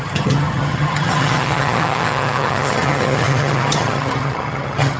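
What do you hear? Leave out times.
Plastic opening pick clicking and scraping against the edges of a Samsung Galaxy J7 Core smartphone as it is pried open: scattered light clicks over a low steady hum.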